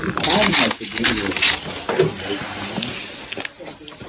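Hot water poured from a Jetboil cup into an insulated metal mug over a coffee steeping bag, splashing, with a few sharp clicks in the first two seconds; it quiets down after that.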